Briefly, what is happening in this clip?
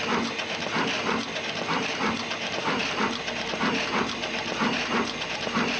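SMD pick-and-place machine running: fast, irregular clicking of its placement heads and feeders over a steady machine hum and a hiss of air.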